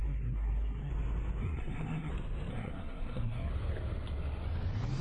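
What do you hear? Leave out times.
Car tyre crushing an inflated plastic toy football in a mesh net.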